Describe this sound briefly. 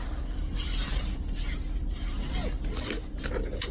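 Rustling of a padded jacket and a run of sharp clicks as a seatbelt is pulled across and buckled, over a steady low hum in a van cab.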